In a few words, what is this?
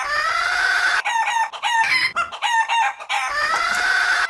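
chicken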